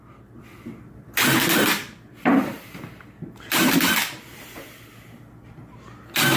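Cordless drill driving screws into wooden gate boards in four short bursts, each lasting about a second or less, with pauses between them while the next screw is set.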